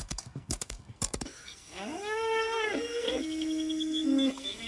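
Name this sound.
cattle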